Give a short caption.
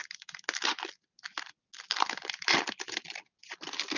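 Foil wrapper of a 2021 Panini Mosaic trading-card pack being torn open and crinkled by hand, in three bursts of crackling.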